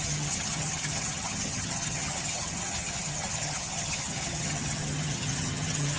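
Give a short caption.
Water pouring from a spout in a stone wall onto a pile of rocks, a steady splashing trickle that runs off into a shallow stone channel.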